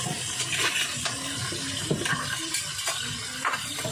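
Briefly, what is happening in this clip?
A utensil clinking and scraping against a cooking pot of crabs, a few sharp knocks over a steady hiss of cooking.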